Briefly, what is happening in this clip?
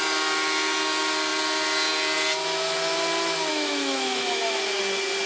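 Benchtop planer-thicknesser planing a mahogany board to thickness, its motor running with a steady high whine alongside a shop vac pulling away the chips.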